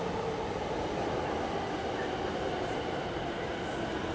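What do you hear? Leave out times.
Electric commuter train running along an elevated railway viaduct.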